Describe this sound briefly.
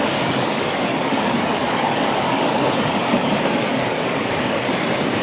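Kempty Falls, a waterfall with several cascades: the steady rush of falling water.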